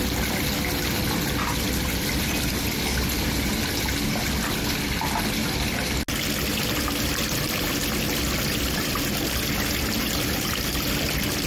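Small garden stream trickling over rocks, a steady running-water sound that breaks off for an instant about six seconds in.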